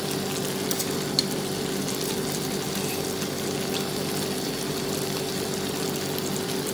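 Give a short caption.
Shrimp sizzling steadily as they fry in garlic butter in a pan, over a steady low hum.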